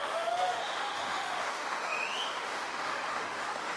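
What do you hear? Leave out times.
Audience applauding, with a few brief calls rising over the clapping.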